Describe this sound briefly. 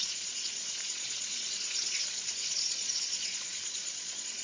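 Masala-coated chicken pieces frying in oil in a pan: a steady sizzle with many small crackles and pops.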